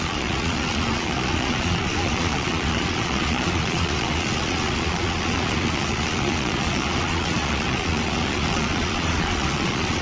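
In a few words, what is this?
waterfall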